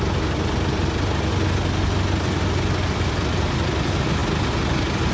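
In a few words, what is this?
car engine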